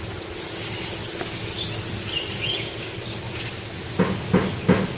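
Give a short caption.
Scattered short bird chirps over a steady outdoor background.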